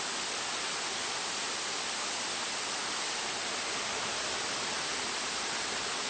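Rushing water of a rocky creek, a steady, even hiss that does not change.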